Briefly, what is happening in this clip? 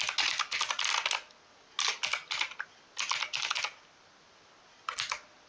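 Mechanical keyboard typing in quick runs of keystrokes with short pauses between them.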